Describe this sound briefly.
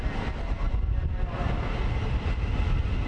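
Electric multiple-unit train running on the line: a steady low rumble of wheels on rails.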